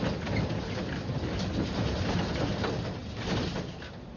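Mercedes-Benz Citaro C2 city bus under way, heard from inside the cabin: a steady low engine and road rumble with frequent rattles and knocks. It eases off somewhat near the end.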